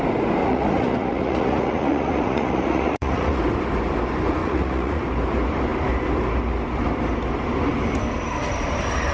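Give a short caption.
Subway train running, heard from inside the car: a loud, steady rumble of wheels and running gear.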